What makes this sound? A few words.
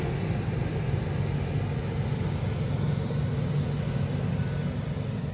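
sky rumble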